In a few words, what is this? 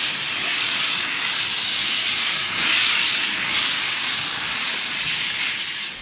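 steam locomotive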